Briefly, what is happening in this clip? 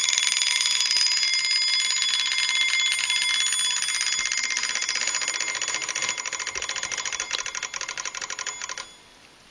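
Antique German gilt mechanical wind-up alarm clock ringing its bell alarm.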